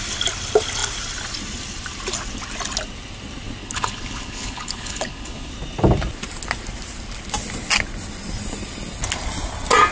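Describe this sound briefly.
Water poured from a plastic jug into a small metal pot of rice and sloshing as the rice is washed.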